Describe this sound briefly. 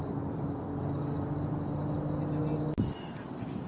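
Steady, high-pitched drone of an insect chorus over a low background rumble.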